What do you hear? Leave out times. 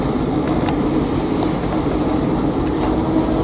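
Steady room hum and hiss of air conditioning, with a few faint ticks scattered through it.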